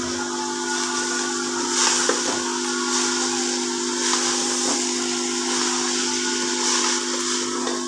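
Chopped fenugreek leaves frying in an aluminium pot, hissing with steam; the hiss swells and fades every few seconds over a steady low hum.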